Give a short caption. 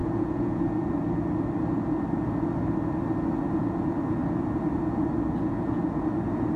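Cabin noise of a Boeing 767-300ER in flight, heard inside at a window seat by the wing: the jet engines' steady low drone mixed with the rush of air past the fuselage, with a few faint steady tones above it.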